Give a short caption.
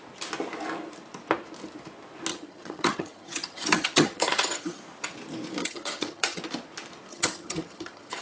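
Irregular plastic clicks and snaps as the clip-on screen bezel of an ASUS EeePC 1015PEB netbook is pried loose from the LCD panel.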